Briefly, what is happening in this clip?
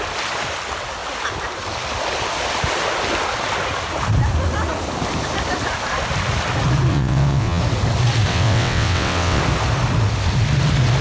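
Small sea waves breaking and washing up the shore in a steady surging hiss.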